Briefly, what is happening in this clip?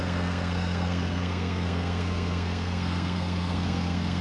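John Deere 3350 tractor's diesel engine running at a steady speed, heard close to its exhaust stack: an unbroken low drone with no change in revs.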